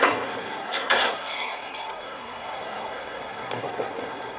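Overturned truck-mounted crane settling at the quay: a few sharp metallic clanks and a brief high squeal, over a wash of splashing water that dies away in the first second.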